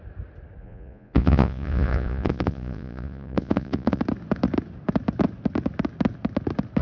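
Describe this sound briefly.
Fireworks display.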